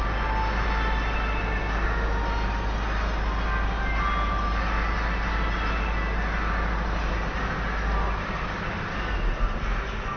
Vytauto pr., Kaunas, Lithuania - Underground carpark
Underground carpark atmosphere underneath the Kaunas bus station. Cars driving around, a radio, and other sounds. Recorded with ZOOM H5.
Kauno apskritis, Lietuva, 22 April 2021, 11:49